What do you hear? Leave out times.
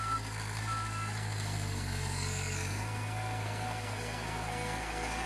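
Machinery running steadily and loudly. After a sudden cut, an engine hums lower, with two short high beeps.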